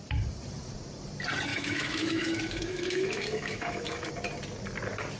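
A dark drink poured over ice cubes into a glass bottle: a splashing pour whose pitch rises slowly as the bottle fills. It is preceded by a couple of sharp glassy clinks.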